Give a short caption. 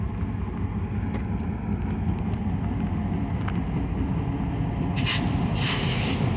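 A single Grand Trunk Western (GT) diesel locomotive approaching and passing.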